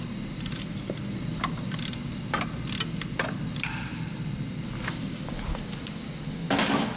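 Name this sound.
wrench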